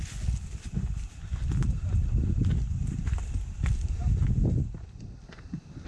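Wind buffeting the microphone in an uneven low rumble, with footsteps through dry grass.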